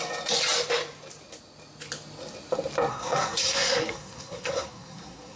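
Metal serving spoon scraping and clinking against a nonstick wok and a plate while stir-fried mustard greens are scooped out, with the loudest scrapes between about two and a half and three and a half seconds in.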